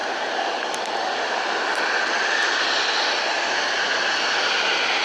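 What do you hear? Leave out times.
Embraer E175 airliner's twin GE CF34 turbofan engines running at low thrust as the jet taxis and turns to line up: a steady jet whoosh that grows slowly louder.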